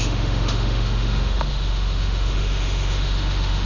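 Suzuki Jimny JA11's small three-cylinder turbo engine running at low speed while the car is manoeuvred into a parking spot. Its note shifts slightly about one and a half seconds in.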